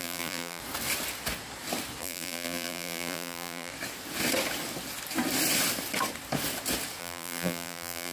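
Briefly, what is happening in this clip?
Footsteps crunching and rustling through dry leaves and twigs, with scattered sharp clicks and knocks.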